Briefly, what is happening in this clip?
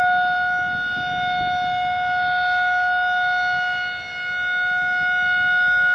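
Federal Signal 2001-SRN electromechanical outdoor warning siren sounding one loud, steady tone with its overtones.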